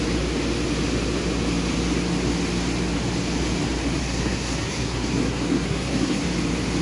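Belt conveyor running with a steady stream of green coffee beans pouring off its end onto the dump grate, a continuous hissing rush over a steady machinery hum.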